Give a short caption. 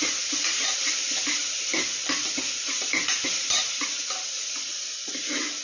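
Chopped onion and whole spices sizzling in hot oil in an aluminium pressure cooker. A steel ladle scrapes and clicks against the pot at irregular moments as they are stirred.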